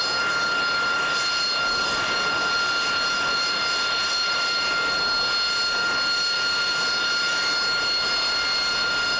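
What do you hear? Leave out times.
AV-8B Harrier II Plus's Rolls-Royce Pegasus turbofan running at a steady setting: a high, constant whine of several held tones over a rushing roar.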